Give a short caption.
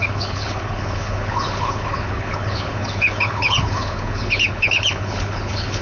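Duckling peeping.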